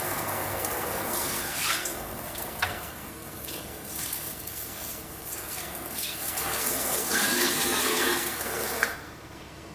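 Pull-down kitchen faucet sprayer running in spray mode, water spraying steadily into a stainless steel sink. The water stops about nine seconds in, and a short knock follows near the end.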